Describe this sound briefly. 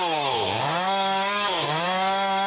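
Petrol chainsaw cutting through a sengon log.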